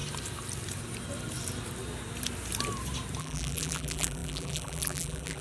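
Hands rubbing sauce into the scored skin of boiled pork belly on a wooden cutting board: soft wet rubbing with many small clicks, over a steady low background hum and a few short chirps.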